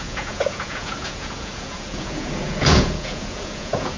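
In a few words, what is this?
knocks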